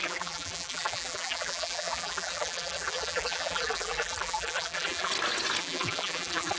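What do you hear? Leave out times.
Water running from a bamboo pipe and splashing into a basin, with rinsing and pouring sounds as a bowl of rice is washed under it.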